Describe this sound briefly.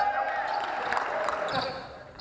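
Live basketball game sound in a large sports hall.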